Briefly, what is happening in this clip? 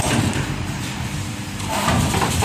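Semi-automatic rigid box folding machine cycling.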